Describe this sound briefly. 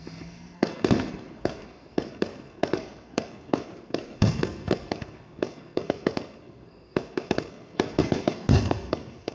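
Fireworks display.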